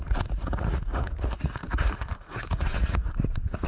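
Handling noise on the action camera's microphone: a hand gripping and adjusting the GoPro and its mount, making irregular close knocks and rubbing several times a second over a low rumble.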